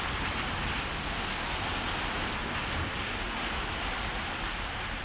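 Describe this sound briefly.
Car driving in the rain.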